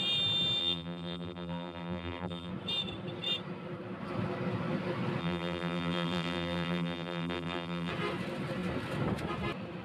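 Heavy road traffic: a vehicle horn sounds for about the first second, then a few short toots come around three seconds in, over a steady drone of idling and moving engines.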